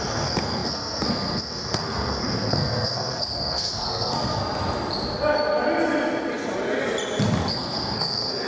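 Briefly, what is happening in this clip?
Basketball game on a hardwood gym court: a ball bouncing on the floor, high sneaker squeaks and players calling out, echoing in the hall.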